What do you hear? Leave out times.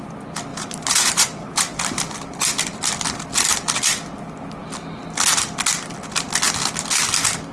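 Plastic 3x3 Rubik's cube being turned fast in a speedsolve: rapid clacking of the layers in quick irregular bursts.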